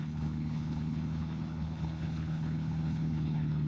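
Engine of an old 4x4 held at steady high revs under heavy load while the vehicle is bogged in deep mud, pulling hard without getting free.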